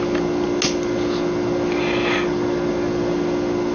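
A single sharp click as the power switch on a 400-watt power inverter is flipped on, over a steady electrical hum.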